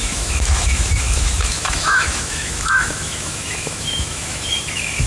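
Small birds chirping now and then, with a couple of quick falling chirps near the start, two louder calls in the middle and a few short chirps near the end. Wind or handling rumble on the phone's microphone runs under the first half.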